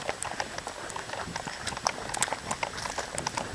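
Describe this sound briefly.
Running footsteps of a trail runner's shoes on a dirt forest path: a quick, faint, irregular patter of crunching ticks over a low hiss.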